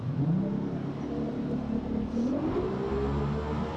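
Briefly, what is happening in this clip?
Jet boat engine revving up.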